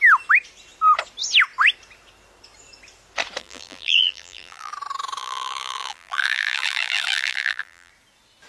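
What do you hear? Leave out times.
Lyrebird singing a medley of mimicked calls.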